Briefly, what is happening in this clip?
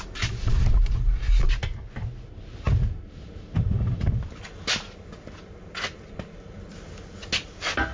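Handling noise as the BMW N55's cast-metal bedplate is lifted and set down over the crankshaft onto the block.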